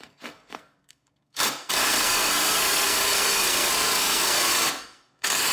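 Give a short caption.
Impact driver hammering on a seized Allen bolt at the bottom exhaust mount: a short burst and a few knocks.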